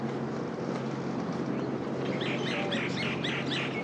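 A bird chirping: a quick run of about eight short, high notes in the second half, over a steady low hum of street background.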